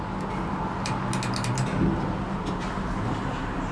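Hydraulic elevator's pump motor running with a steady low hum as the car is sent up. A quick run of light clicks and rattles comes between one and two seconds in.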